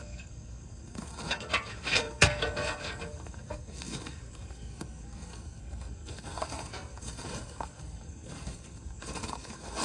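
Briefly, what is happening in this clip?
Pry bars working at the old dishpan on a Land Pride RCF2072 rotary cutter: irregular clusters of metal clanks, knocks and scrapes with pauses between.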